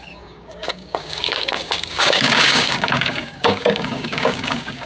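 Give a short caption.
Rustling and crackling as a flamboyant sapling's feathery leaves brush close to the microphone while it is being planted, with scattered sharp clicks.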